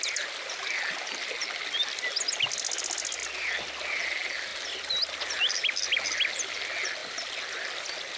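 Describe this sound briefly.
Several small birds calling in short runs of quick chirps and trills over a steady hiss of running water.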